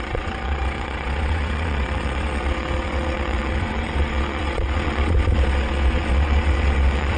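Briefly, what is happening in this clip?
A racing kart's engine running at speed, its pitch rising and falling through corners and straights, under heavy wind rumble on the onboard microphone.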